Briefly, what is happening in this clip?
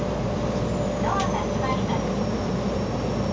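Steady low hum of a train standing at a station platform, heard from inside the carriage.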